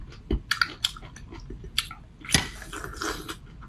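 Close-up eating sounds of raw geoduck siphon being bitten and chewed: a string of short, wet mouth clicks, with a longer noisy wet sound about two and a half seconds in.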